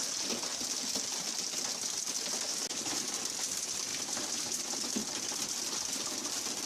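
Steady rushing hiss of water spray and splashing around a pole-and-line tuna boat as tuna are hooked and swung aboard.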